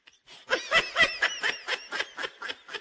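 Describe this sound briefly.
Laughter in quick rhythmic bursts, in two stretches with a short pause between them.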